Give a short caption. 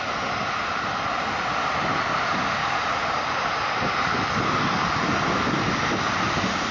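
Jet airliner engines running at taxi power.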